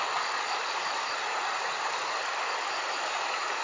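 Insects chirring steadily, a continuous high thin tone with a faint pulsing trill beneath it, over the even rush of a shallow river running over rocks.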